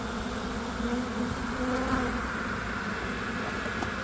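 A swarm of honeybees buzzing in flight as it settles onto a hive box: a steady hum of many bees, slightly louder about a second in.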